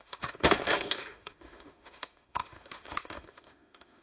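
Clear plastic clamshell retail packaging crackling and crinkling as it is handled and turned over, in two louder bouts, about a second in and again near three seconds.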